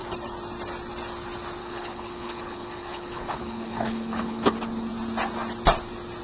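Hash browns of potato and onion frying in a skillet: a steady sizzle under a constant low hum. Two sharp knocks come about four and a half and five and a half seconds in, the second the louder.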